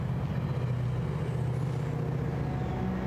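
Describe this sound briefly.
GO Transit bilevel passenger train rolling past with its diesel locomotive drawing near and running under power, a loud, steady low drone.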